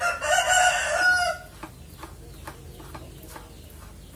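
A chicken calling once, a single pitched call about a second and a half long, followed by a few faint ticks.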